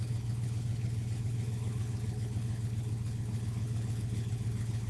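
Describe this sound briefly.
Swapped-in 5.3-litre LS V8 of a 1985 Chevrolet K10 pickup idling steadily, heard from inside the cab.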